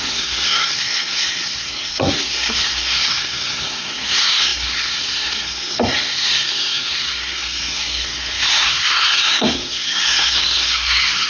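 Aerosol can of Nu-Calgon Evap Foam coil cleaner spraying onto an ATV radiator's fins in several hissing bursts of a second or two each. A few sharp clicks fall between the bursts.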